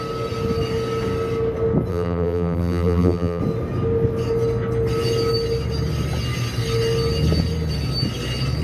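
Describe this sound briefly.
Train's steel wheels squealing against the rails, a high whine that fades and comes back several times, over a steady low hum.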